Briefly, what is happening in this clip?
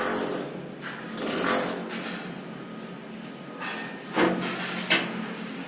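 PVC drain pipe being handled and fitted into its fittings.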